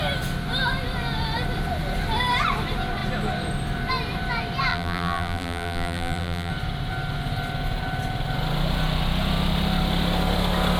Ln., Qingnian Rd., East Dist., Tainan City - In the railway level road
In the railway level road, Traffic sound, Train traveling through
East District, Tainan City, Taiwan, 31 January